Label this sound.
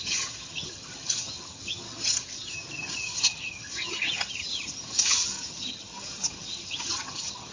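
cow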